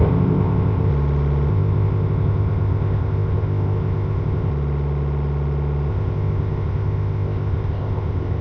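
Sailboat's inboard diesel engine running steadily under way, a constant low drone heard from inside the cabin.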